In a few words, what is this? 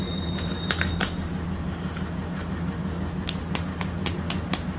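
toy microscope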